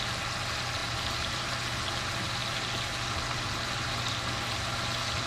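Chicken thighs sizzling steadily in hot olive oil in an enameled cast-iron Dutch oven as they sear, with a faint low hum underneath.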